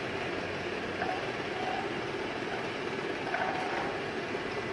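Two-side servo neck labelling machine running, its conveyor and label applicator giving a steady mechanical noise with faint repeating ticks.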